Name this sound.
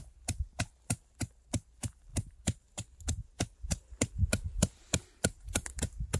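knife chopping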